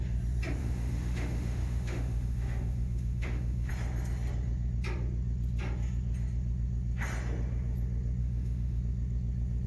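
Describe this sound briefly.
Heavy diesel engine running steadily with a loud, even low drone.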